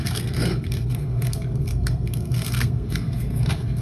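Thin paper crackling and rustling in the hands as the backing is peeled off double-sided tape stuck to it, in many small irregular crackles over a steady low hum.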